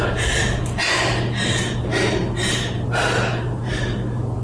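A woman breathing hard from exercise exertion, short noisy breaths about two a second.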